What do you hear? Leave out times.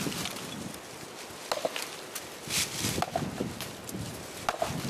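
Council Tool 24-inch boys axe, freshly sharpened, chopping into a log.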